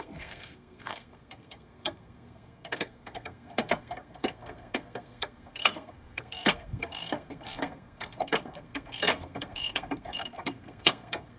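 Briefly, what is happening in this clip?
Hand ratchet clicking as a nut is turned in a car's front wheel well.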